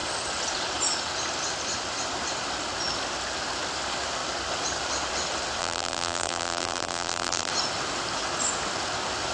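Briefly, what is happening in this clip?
River water running steadily.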